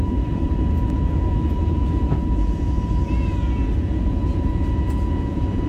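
Airbus A320neo engines at takeoff power, heard from inside the passenger cabin as a loud, steady roar with a steady whine on top.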